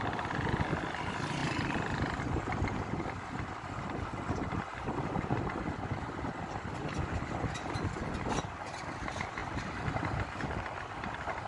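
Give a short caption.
Motorcycle engine running as the bike rides along, heard from the bike itself, mixed with a dense rumble of wind and road noise.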